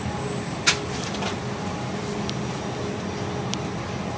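Steady background hum of a grocery store aisle, with one sharp click about half a second in and two faint ticks later.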